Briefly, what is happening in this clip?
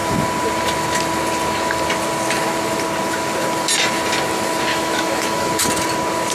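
Large electric blower forcing air into a small homemade blast furnace: a steady rushing hum with a whine over it.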